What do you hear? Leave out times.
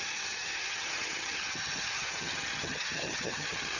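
DINSHARE cordless reciprocating saw with a wood blade running steadily as it cuts through a 1-inch wood stem, its buzz holding level throughout the cut.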